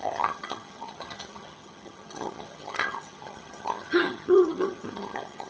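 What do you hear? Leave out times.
Two dogs gnawing and tugging at a deer antler: irregular hard clicks and knocks of teeth against the antler, scattered unevenly.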